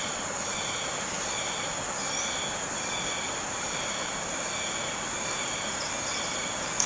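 Insects calling in a faint outdoor background: a steady high-pitched whine with a chirp repeating about once or twice a second. A single sharp click comes near the end.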